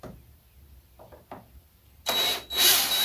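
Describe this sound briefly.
A few light clicks and taps.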